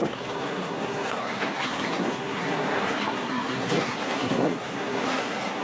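Wind buffeting the microphone over the rush of water against the hull of a ferry under way, with a faint steady drone from its engines underneath.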